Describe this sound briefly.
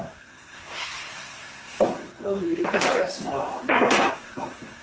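Kitchen knife cutting bell peppers on a plastic cutting board: a few separate sharp knocks of the blade against the board.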